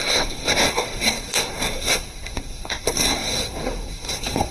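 Scissors snipping through sellotape along the seam of a cardboard box, with the tape crackling and tearing. A run of short snips, the sharpest about one and a half seconds in.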